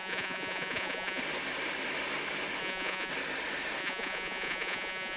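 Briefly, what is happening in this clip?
Ninja Smart Screen Blender's food processor bowl running steadily on high, whirring as it emulsifies egg, mustard and slowly added oil into mayonnaise.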